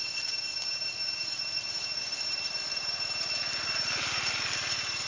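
Cicadas droning: a steady, high-pitched ringing whine that swells into a louder hiss about three and a half seconds in, then eases back.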